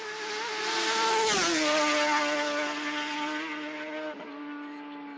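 Senior TT racing motorcycle passing at full speed on the road course. Its engine note grows louder as it approaches, drops sharply in pitch as it goes by about a second in, then holds a lower steady note as it pulls away, with two short breaks in the note.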